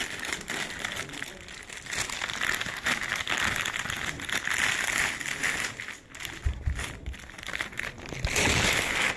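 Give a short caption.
Clear plastic wrapping bag crinkling and rustling as it is handled around a soundbar.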